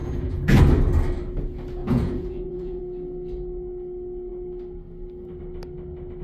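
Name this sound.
elevator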